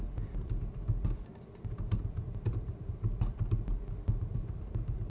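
Typing on a computer keyboard: a fast, irregular run of key clicks as a line of code is entered.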